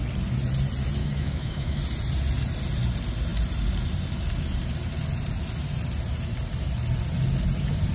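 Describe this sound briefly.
Whole snapper sizzling on a grill's cast-iron grates: a steady hiss with faint crackles.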